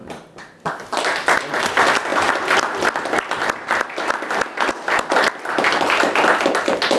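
A small group of guests applauding. The clapping starts about half a second in and dies away near the end.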